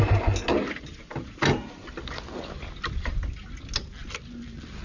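Motorcycle engine idling, then shut off and dying away within about the first second. After it come scattered clicks and light knocks, the sharpest about one and a half seconds in.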